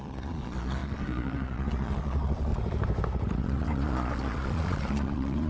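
Dirt bike engine running close to the microphone, its pitch rising and falling as the throttle is blipped several times, mostly in the second half.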